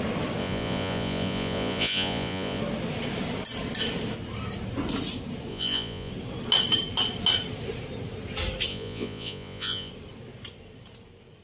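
Metal spoon clinking against a steel dish of fried rice: about a dozen sharp, ringing clinks at irregular intervals, the first and loudest about two seconds in, after a faint steady hiss.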